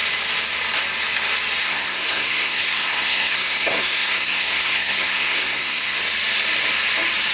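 Onions and green capsicum sizzling in hot oil in a wok over a high gas flame: a steady frying hiss, with a few short scrapes and knocks as the vegetables are stirred.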